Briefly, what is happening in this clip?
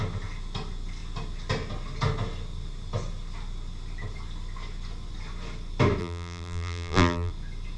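Washing up at a stainless-steel kitchen sink.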